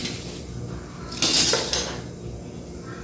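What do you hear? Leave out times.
Packaging being handled.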